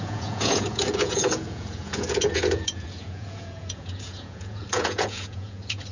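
Metal tools and parts clinking and rattling in three short bursts, about half a second in, midway and near the end, over a steady low hum.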